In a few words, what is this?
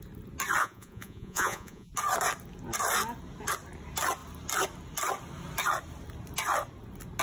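spoon stirring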